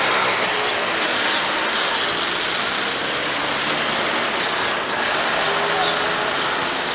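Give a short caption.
A moped's small engine passes close and fades into steady street traffic noise.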